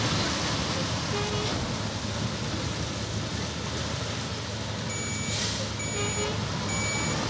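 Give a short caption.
Diesel engines of heavy earthmoving machinery, a motor grader among them, working a dirt road cut.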